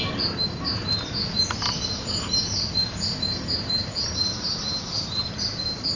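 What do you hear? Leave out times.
Birds chirping.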